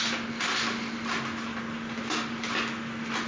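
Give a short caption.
Dishes, pots and cutlery clattering as they are handled at a kitchen sink.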